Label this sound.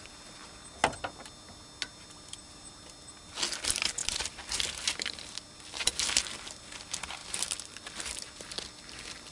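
wheelchair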